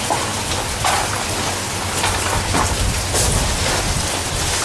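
Cobweb duster's bristles brushing and tapping against lap siding, a scatter of light taps and scrapes over a faint steady low hum.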